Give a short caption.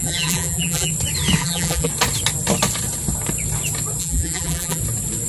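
Chickens clucking and chirping faintly, with scattered clicks and knocks from goat kids feeding at a hand-held milk bottle.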